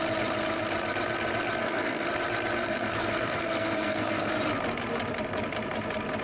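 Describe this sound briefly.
Bernina 930 sewing machine running at speed, sewing a decorative stitch: a steady motor whine over the rapid rattle of the needle strokes.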